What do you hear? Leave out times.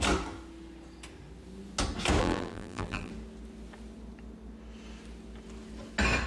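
Kitchen cabinet doors and an oven door being opened and shut by hand: a series of about nine sharp knocks and thuds.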